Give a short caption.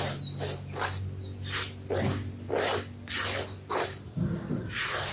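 Dry grains swept and pushed by hand across a large aluminium tray.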